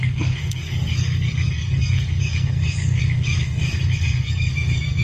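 Birds calling in a dense run of rapid, high, squeaky chirps, over a loud, steady low rumble.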